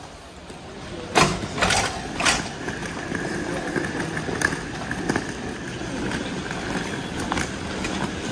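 Luggage trolley wheels rattling as it is pushed across a hard station floor, with three knocks about one and a half seconds in. A thin steady whine runs over the rattle from about two and a half seconds in.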